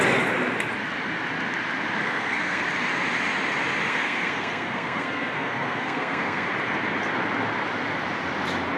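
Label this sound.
traffic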